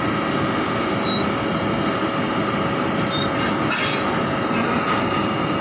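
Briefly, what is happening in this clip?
EP20 electric locomotive creeping slowly up to the passenger coaches.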